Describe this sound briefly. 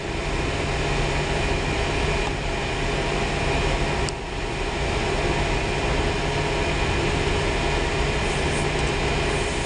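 Torch flame hissing as a copper pipe joint is heated and soldered, over the loud steady running noise of boiler-room machinery, with a few sharp metallic clicks.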